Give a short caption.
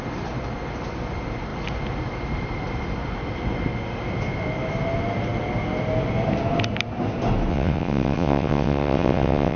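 Keikyu New 1000-series electric train, heard from inside the car, pulling away and gathering speed.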